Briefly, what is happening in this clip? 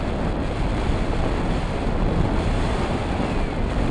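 The electric motor and propeller of a foam FPV flying wing whine steadily over wind rush, heard from the onboard camera.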